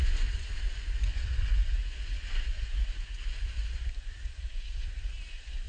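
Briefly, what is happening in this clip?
Wind buffeting a GoPro action camera's microphone as a snowboarder rides downhill, with the steady hiss and scrape of the snowboard sliding over packed snow.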